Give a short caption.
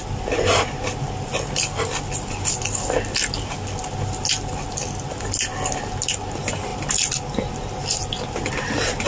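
Close-miked eating sounds of grilled chicken being chewed: scattered soft smacks and short clicks, over a faint steady hum.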